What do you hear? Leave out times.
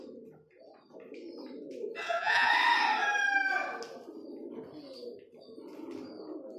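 Domestic pigeons cooing steadily while pecking seed from a plastic tray, with light clicks of beaks on the tray.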